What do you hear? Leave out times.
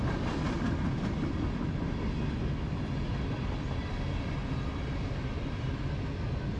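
Freight train's covered hopper cars rolling past, a steady rumble of steel wheels on the rails.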